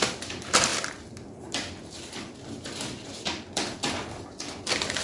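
Newspaper wrapping rustling and crinkling as it is pulled open by hand, in irregular handfuls.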